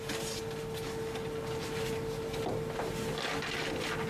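Paper rustling as a manila file folder is opened and its papers handled, busiest in the last second or so, with one sharp click a little past halfway. A steady faint hum runs underneath.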